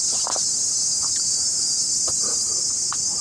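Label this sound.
insects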